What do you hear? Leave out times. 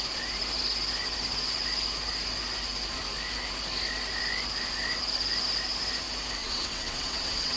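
Night insect chorus, crickets trilling in one steady high ring, with scattered short faint chirps.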